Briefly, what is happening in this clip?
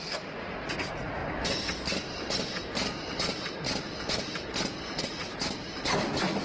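Punch press with an NC automatic feeder stamping rows of holes in a metal sheet.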